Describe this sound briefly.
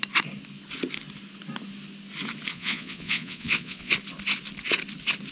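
Small flat-blade screwdriver turning out the tiny slotted taper-needle adjustment screw in the throttle slide of a British Seagull Villiers carburettor.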